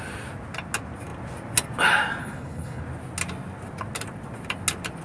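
Scattered light metallic clicks and clinks of a hand spanner on bolts and linkage around a van's gearbox, irregularly spaced, with a brief scrape just after one and a half seconds in.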